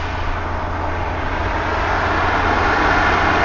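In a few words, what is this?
car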